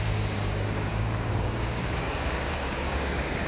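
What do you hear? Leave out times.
Steady road-traffic noise from the street, a low even rumble without distinct events.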